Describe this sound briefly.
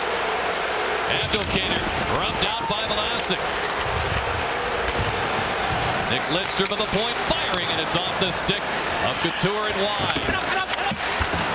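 Rink sound of an ice hockey game in play: steady arena crowd noise with repeated thuds of puck and sticks against the ice and boards.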